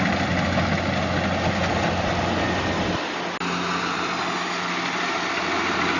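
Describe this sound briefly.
Kubota DC70 combine harvester's diesel engine and threshing machinery running steadily with a constant hum.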